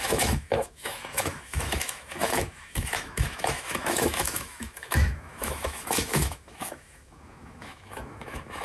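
Plastic sheet protectors and paper rustling and clicking as they are handled in a three-ring binder, with a sharp metallic snap about five seconds in as the binder rings are opened.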